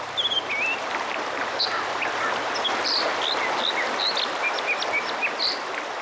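Steady rush of a flowing creek with small birds chirping over it: many short, high chirps and trills scattered throughout.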